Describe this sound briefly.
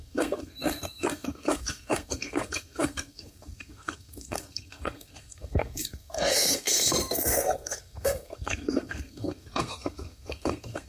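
Close-miked mouth sounds of a person chewing and crunching food, irregular, with a few louder crunching spells. The food is braised kimchi with pork ribs, the kimchi left crisp.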